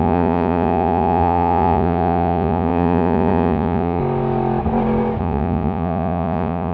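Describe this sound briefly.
Yamaha R1 inline-four engine running through a Scorpion decat mid-pipe, heard from the rider's seat while riding. The revs climb and fall several times as the throttle is opened and rolled off.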